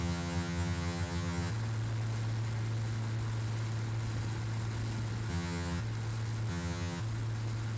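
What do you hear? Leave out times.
5000 BTU window air conditioner running, heard up close at its condenser side.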